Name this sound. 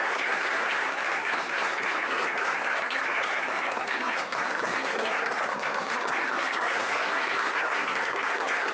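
applause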